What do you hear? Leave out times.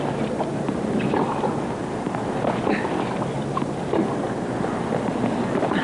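Tennis rally.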